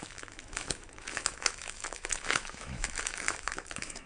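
A thin plastic bag being crinkled and crumpled in the hands as it is worked open, giving a dense, irregular run of crackles.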